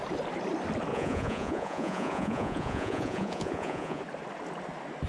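Shallow river water running steadily, with a few low thumps on the microphone about five seconds in.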